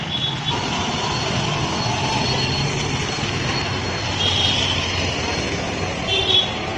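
Motorcycle engine running as it rides past close by and pulls away, over a steady wash of street traffic; two short high-pitched sounds come about two-thirds of the way through and near the end.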